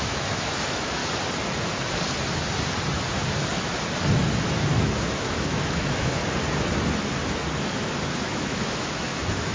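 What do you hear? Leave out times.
Steady rain with thunder rolling through it.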